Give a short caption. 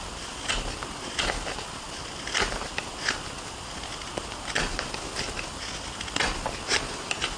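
Morakniv 106 carving knife paring thin shavings from a fresh maple spoon.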